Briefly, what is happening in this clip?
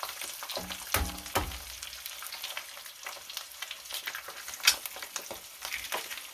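Bacon and eggs sizzling in a cast iron skillet, a steady frying hiss. A few sharp knocks and clicks of utensils and eggs against the pan.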